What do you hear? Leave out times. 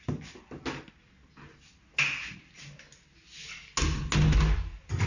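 Interior door being handled and opened: a few light clicks from the doorknob.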